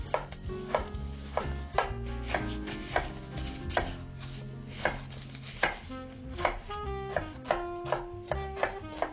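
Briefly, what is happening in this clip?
Kitchen knife slicing and chopping a red onion on a wooden cutting board, the blade knocking the board in a steady rhythm.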